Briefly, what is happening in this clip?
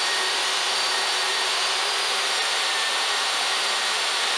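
Jobsite table saw running at a steady pitch while a thin sheet is fed through the blade in a rip cut.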